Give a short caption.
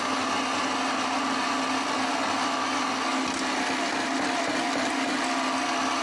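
Electric stand mixer running steadily, its dough hook kneading a dry, crumbly egg pasta dough in the bowl, with a steady motor whine.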